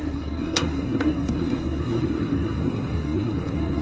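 Tugboat's diesel engine running steadily under towing load, a constant low drone with a held hum above it. One sharp click just under a second in.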